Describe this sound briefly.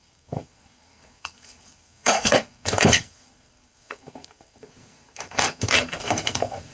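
Irregular clicking and clattering of small hard objects being handled, in several short bursts with quiet gaps between them.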